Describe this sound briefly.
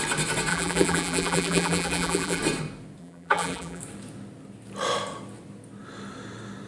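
Wooden spoon scraping and squishing through mayonnaise-coated ribeye pieces on a slate board, a rasping rub in two spells.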